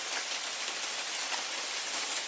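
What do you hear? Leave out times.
Steady rain falling on a conifer and a grass lawn, an even hiss of many small drops.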